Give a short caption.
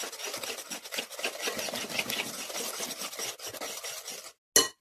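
Wire whisk beating a liquid egg, sugar and oil mixture in a ceramic bowl: rapid, rhythmic scraping and clicking of the wires against the bowl, with a few short pauses.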